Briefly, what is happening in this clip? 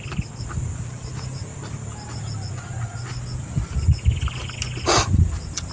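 Knocks and handling noises from eating.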